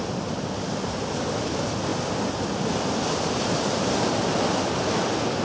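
Water rushing and churning in a steamboat's foaming wake against the hull, a dense, steady rush.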